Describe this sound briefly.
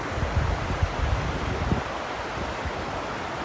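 Steady rushing of water over rocks from a stream and waterfall.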